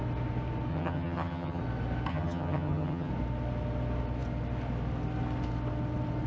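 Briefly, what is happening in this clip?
Steady drone of a passenger ferry's engine running.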